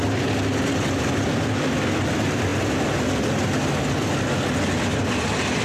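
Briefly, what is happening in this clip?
A field of IMCA Sport Modified dirt-track race cars running around the oval, their engines a loud, steady drone.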